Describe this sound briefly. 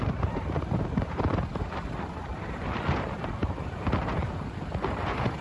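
Heavy wind buffeting on the microphone while riding alongside at speed, over the running of motorcycle engines.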